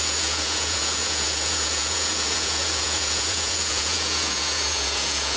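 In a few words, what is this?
table saw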